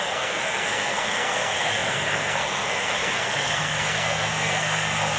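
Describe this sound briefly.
Steady rush of breaking surf and wash.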